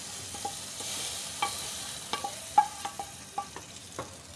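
Onion tadka in hot oil sizzling as it is scraped from a pan into a pot of kadhi with a wooden spatula; the sizzle fades as it settles into the kadhi. From about one and a half seconds in, several sharp metal knocks and clinks ring out as the pan and spatula hit the pot, the loudest near the middle.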